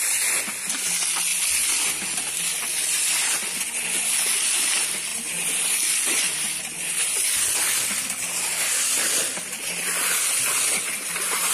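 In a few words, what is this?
water splash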